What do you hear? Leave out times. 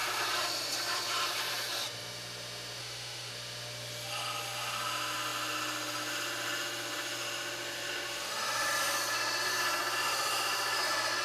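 JET bench belt sander running with a steady motor hum.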